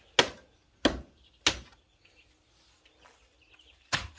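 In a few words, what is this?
bird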